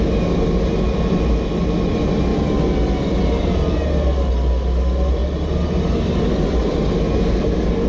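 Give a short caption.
Fiat Allis AD14-C crawler dozer's diesel engine running hard at full power, pulling a heavy levelling blade, heard from inside the cab with a deep rumble.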